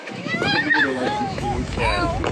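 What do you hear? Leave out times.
Indistinct voices of several people talking, with no clear words.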